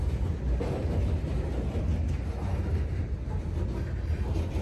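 Norfolk Southern freight train rolling past, a steady rumble of cars on the rails.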